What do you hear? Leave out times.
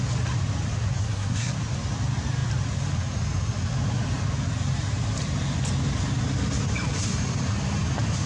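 Steady low rumble of road traffic and vehicle engines, even in level, with a few faint high ticks.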